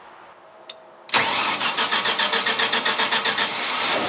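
Onan standby generator's engine starting: a faint click, then about a second in the engine cranks over, pulsing about five times a second, and near the end it catches and settles into steady running.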